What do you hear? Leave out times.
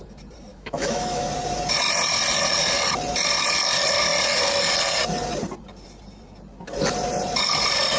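Bowl gouge cutting the inside of a wet-turned ash bowl spinning on a wood lathe: a steady hiss and rasp of shavings peeling off, with three brief breaks where the tool lifts from the wood.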